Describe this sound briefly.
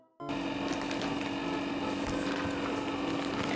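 Wheat flour being poured into a bowl, with crackling, rustling handling noises and clicks over a steady hum.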